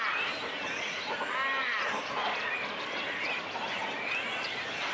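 Cormorant colony close up: chicks and adults calling at the nest over a dense, continuous din of other calling birds, with two louder harsh calls about half a second and one and a half seconds in.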